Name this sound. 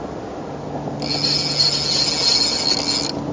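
fishing reel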